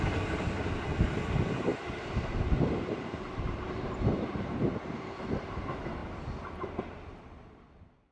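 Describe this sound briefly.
Sanyo 3000 series electric train running into the station with high-pitched wheel and brake squeal. After a cut, it pulls away with a traction-motor whine that slowly rises in pitch.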